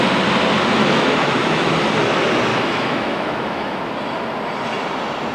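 Loud, steady rushing noise of a passing vehicle, fading slowly over the second half.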